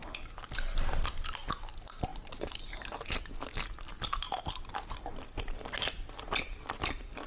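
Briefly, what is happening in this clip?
Close-up chewing of a sticky glutinous rice cake: many small, irregular wet clicks and smacks of the mouth.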